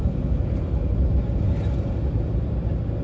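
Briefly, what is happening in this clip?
Road traffic running steadily.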